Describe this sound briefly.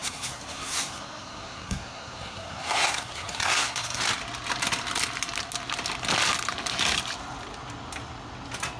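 A pack of dry rice stick noodles crackling and crinkling as the plastic is handled and the brittle sticks go into a pot of boiling water.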